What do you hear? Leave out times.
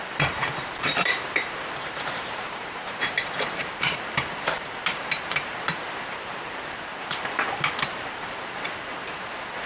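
Scattered light metallic clinks, knocks and short scrapes of a finned two-stroke cylinder being handled and fitted onto a metal mounting plate, with nuts and studs being worked by hand. The clinks come in small irregular clusters.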